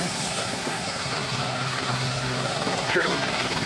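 Royal Navy Merlin HM1 helicopter's three turbine engines and rotor in a hover: a loud, steady wash of noise with a low hum underneath.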